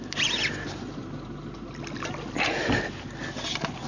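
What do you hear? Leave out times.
Water splashing and trickling as a hooked barramundi thrashes at the surface near the boat.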